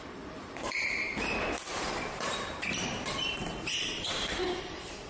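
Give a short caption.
Badminton rally.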